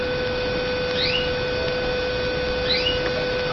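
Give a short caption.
Caged finches calling.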